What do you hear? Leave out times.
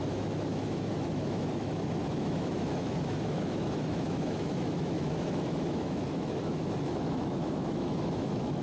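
Steady cabin noise of a passenger airplane in cruise flight: engine and airflow noise heard from inside the cabin, an even rush over a constant low hum that does not change.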